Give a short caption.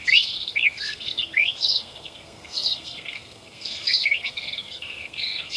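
Small birds chirping, a busy run of quick, high, sliding notes in bursts with short lulls between.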